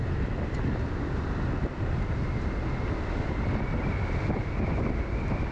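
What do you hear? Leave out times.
Steady wind buffeting a body-camera microphone while riding at speed.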